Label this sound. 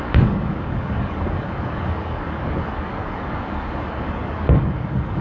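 fireworks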